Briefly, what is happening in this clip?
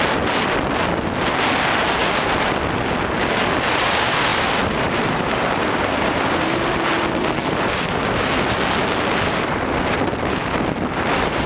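Armattan FPV Rev2 Tilt quadcopter in flight, heard from its onboard camera: a steady whir of Tiger MT2216 brushless motors spinning Graupner 9x5 propellers, mixed with rushing wind noise.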